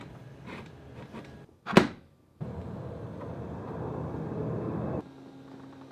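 Small metal clicks and handling sounds as a steering cable is fitted into the greased steering tube of a Honda outboard. A sharp metallic click about one and a half seconds in is the loudest. A steady sliding noise follows for a couple of seconds as the cable is pushed in.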